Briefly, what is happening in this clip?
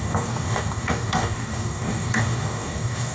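Pork and chicken pieces with sliced onions sizzling in a frying pan as a spatula stirs them, with a few sharp knocks of the spatula against the pan.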